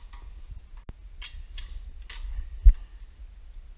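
Scattered light metallic clicks and clinks of engine parts being handled and worked loose, with one louder dull thump a little before three seconds in, over a low steady rumble.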